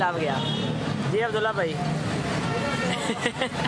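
Voices talking in short bursts over a steady low hum.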